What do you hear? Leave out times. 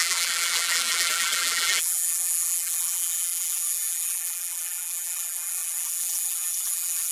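Silvercrest SSMS 600 hand blender motor running steadily on turbo with the whisk attachment, whipping egg yolk as oil is poured in for mayonnaise: a steady high motor whine.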